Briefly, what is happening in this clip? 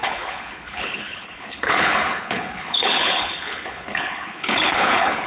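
Badminton rackets striking a shuttlecock in a rally.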